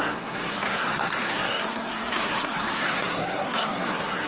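Electric RC racing buggies with 17.5-turn brushless motors running on a dirt off-road track: a steady whine and hiss of motors and tyres, with a few sharp clacks spread through.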